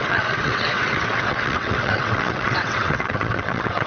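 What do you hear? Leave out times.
Motorcycle riding along at road speed: steady engine and road noise with wind rushing over the phone's microphone.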